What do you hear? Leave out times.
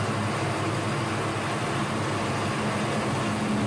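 Small engine lathe running under power while turning a metal workpiece: a loud, steady machine hum with a few constant tones from the motor and headstock gearing.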